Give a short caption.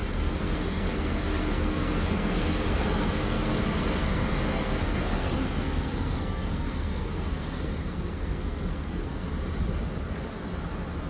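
Steady outdoor rumble of road traffic and construction machinery, mixed with wind buffeting the microphone.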